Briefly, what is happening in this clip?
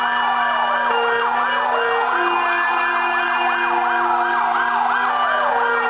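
Several sirens wailing together, their pitches rising and falling out of step over steady held tones, sounding for the two-minute silence at 09:05 on 10 November that marks the moment of Atatürk's death.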